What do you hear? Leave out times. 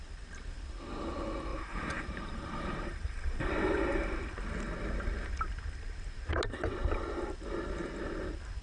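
Seawater sloshing and slapping around a camera bobbing at the surface.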